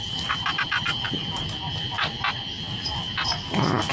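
Frogs in a rice field giving short croaks, a quick cluster of them about half a second to a second in and a few single ones later, over a steady high-pitched drone of night insects.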